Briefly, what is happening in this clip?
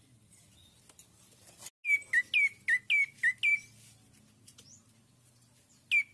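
Prenjak coki calling: sharp, high chirps in quick runs of three to a dozen notes.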